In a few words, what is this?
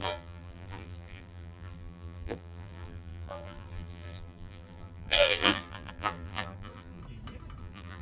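kettle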